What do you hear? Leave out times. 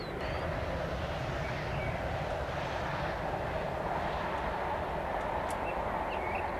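Distant jet aircraft noise, a steady low rumble of airport ambience, with small birds chirping over it. The background changes abruptly a few times.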